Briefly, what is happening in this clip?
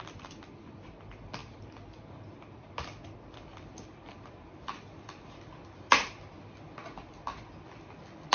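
Tags being pulled and snipped off dog toys: scattered light clicks and ticks.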